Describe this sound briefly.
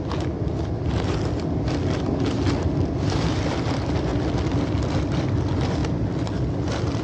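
A boat's motor running steadily under wind on the microphone and the wash of water, with a few sharp clicks and knocks.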